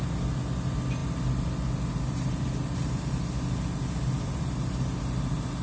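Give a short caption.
Diesel engine of a stone train running steadily, a low even hum.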